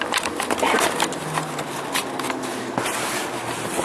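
Rustling and scattered sharp clicks of a camera being handled and moved against clothing.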